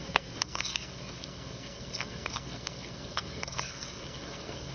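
Metal spoon stirring a thick black bean sauce in a ceramic bowl: sharp clinks of the spoon against the bowl, three close together in the first second and more scattered ones later, with soft wet mixing sounds between.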